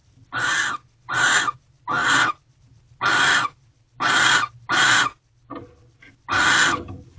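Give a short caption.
Barn owl hissing.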